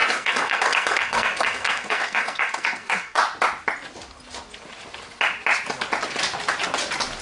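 Small audience clapping, thinning out and stopping about three and a half seconds in, then a couple of stray claps.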